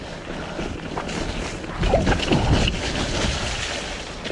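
Wind buffeting the microphone over the rumble and rattle of a Trek Marlin 6 mountain bike rolling along a dirt trail, louder about one and a half seconds in.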